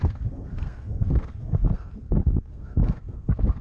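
A horse's hoofbeats on turf at a canter: clusters of dull strikes, one stride about every half second.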